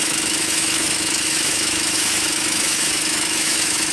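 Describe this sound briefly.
Motor bangka's engine running steadily at cruising speed, one even droning tone, with water rushing along the hull and wind noise.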